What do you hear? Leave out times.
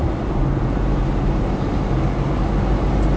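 Steady low engine and road rumble of a car driving slowly on a wet road, heard from inside the cabin.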